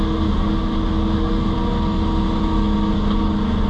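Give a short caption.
Excavator's diesel engine running steadily.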